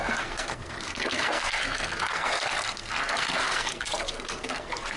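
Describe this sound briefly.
Kava liquid sloshing and trickling in a plastic bucket as a fibrous strainer is dunked and wrung out to filter out the kava root particles, in uneven wet splashes.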